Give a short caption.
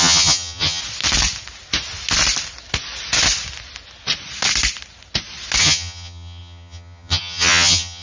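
Consumer firework cake firing.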